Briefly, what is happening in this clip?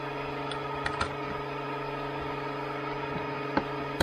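Scattered sharp clicks and taps of a metal tool prying at the bent-over tabs of a Toyota Aygo power steering ECU's metal case, over a steady electrical hum.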